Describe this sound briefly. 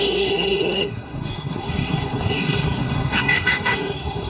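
Vehicle horns honking in busy street traffic.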